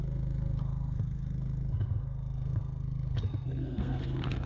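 A machine's engine running nearby with a steady low drone. From about three and a half seconds in, scraping and clicking footsteps through grass lie on top of it.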